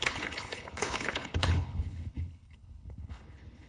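Brown packing paper rustling and crinkling as a coilover shock absorber is slid out of it, with a few light clicks and knocks from handling; it turns quieter after about two seconds.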